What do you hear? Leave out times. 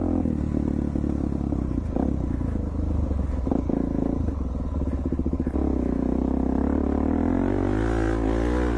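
Suzuki DR-Z400S single-cylinder four-stroke dual-sport engine with a slip-on exhaust, running under load off-road, its revs rising and falling repeatedly as the throttle is worked. A few short knocks and clatter come from the bike over rough ground.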